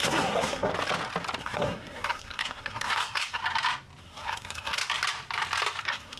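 Hard plastic clattering and knocking: a toy foam-dart crossbow being handled and lifted out of a clear plastic storage bin, knocking against the bin and the loose items in it, in several bursts.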